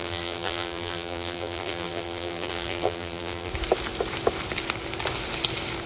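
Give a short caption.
Sliced roasted beef sizzling in a stainless steel frying pan as a wooden spatula stirs and scrapes it, with frequent short clicks of the spatula on the pan over a steady hiss and a faint steady low hum. The beef is being dry-fried to cook off its water.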